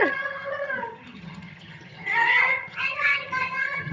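A child's high-pitched voice calling out without clear words. It opens with a quick rising-and-falling squeal, goes quieter for about a second, then breaks into louder shouts in the last two seconds.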